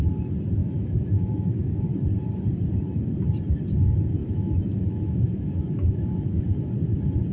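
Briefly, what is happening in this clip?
Steady low rumble of a jet airliner's engines and airflow heard inside the passenger cabin during the climb after takeoff, with a faint steady hum above it.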